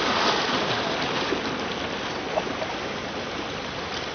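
Sea water washing against the rocks in a steady, even wash.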